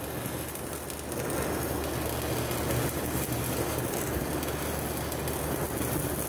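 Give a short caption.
Stick-welding arc on a steel Unistrut channel.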